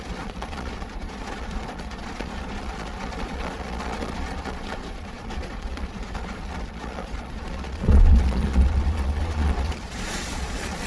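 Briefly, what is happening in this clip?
Steady low rumble of a car standing in traffic in the rain.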